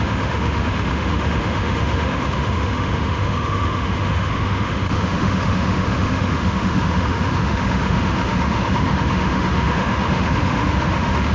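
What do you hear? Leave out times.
Small vintage tractor engine running steadily while pulling a plow, growing gradually louder as the tractor draws near.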